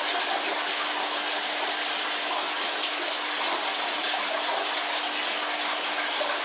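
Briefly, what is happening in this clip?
Aquarium aeration and filter water, a steady rushing and bubbling of water with a faint constant hum underneath.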